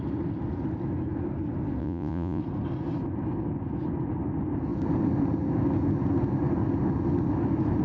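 Steady engine and air noise inside a passenger jet airliner's cabin, a dense low rumble. A brief low thump at the very start, and the noise grows a little louder about five seconds in.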